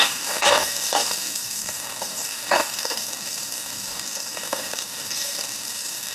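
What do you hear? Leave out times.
Egg-and-flour-coated pork chop deep-frying in peanut oil in an aluminium pot, a steady sizzling hiss, with metal tongs clicking and scraping against the pot as the chop is turned.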